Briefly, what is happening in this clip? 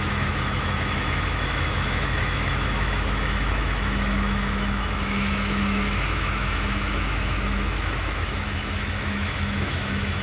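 Diesel train engines running with a steady, even hum.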